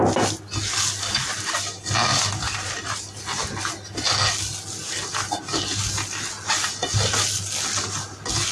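A hand kneading crumbly oat cookie dough in a glass bowl: irregular squishing, rustling strokes about once a second, with a sharp knock just after the start.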